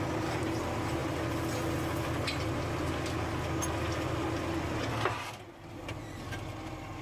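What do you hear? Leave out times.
Valtra Versu T213 tractor's six-cylinder diesel running hard under ploughing load.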